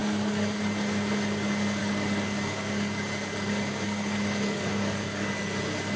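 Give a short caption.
Homemade tool post grinder running: a 775 DC motor belt-driving a small spindle with a sanding drum, giving a steady motor hum and a high whine while it sands out the bore of a fitting turning in the lathe chuck.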